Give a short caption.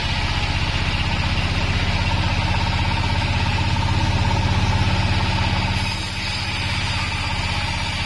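Stationary engine of a band sawmill running steadily, a low even engine drone with a steady whine above it.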